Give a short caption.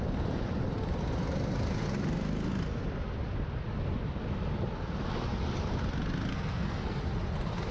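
Go-kart's small gasoline engine running hard, heard from the driver's seat, its note rising and falling as the throttle opens and closes through the corners, over a constant rush of wind on the microphone. Other karts' engines run close by.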